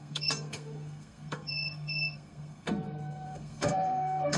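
3-part hematology analyzer running a quality-control sample: sharp mechanical clicks, two short high beeps about two seconds in, then clicks and short steady whines from its moving mechanism from about three seconds in, over a steady low hum.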